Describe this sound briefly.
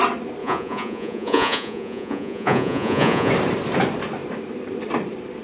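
Sharp metallic clinks and knocks from hands working at the plate cylinder of a Hamaja 700 offset press, over a steady low hum.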